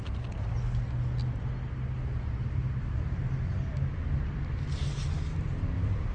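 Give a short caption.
Steady low rumble of wind buffeting the microphone.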